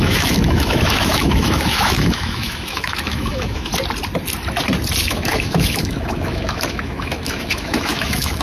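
Small waves lapping and slapping against a boat's hull, with scattered light knocks. Wind buffets the microphone for the first couple of seconds, then eases.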